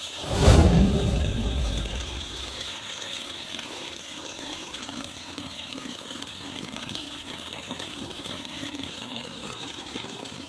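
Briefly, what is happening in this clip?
Steady stream of water from a 24 V DC solar pump pouring out of a pipe onto grass.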